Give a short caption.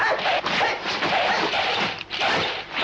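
Loud, rough shouting and yelling of men fighting, a dense rush of cries with brief breaks.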